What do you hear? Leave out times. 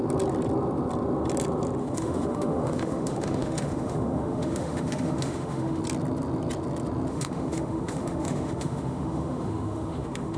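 Cats crunching dry kibble at close range.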